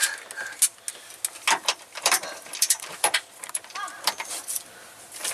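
Torque wrench and socket working the strut brace's mounting bolts: irregular sharp metallic clicks and clinks as the bolts are ratcheted down.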